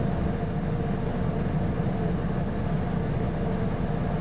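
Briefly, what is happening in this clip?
Recording of supercooled water freezing into fine dendritic ice, pitch-shifted down an octave: a steady hum and hiss from the vacuum-evaporation setup.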